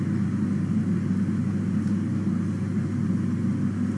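A steady low mechanical hum.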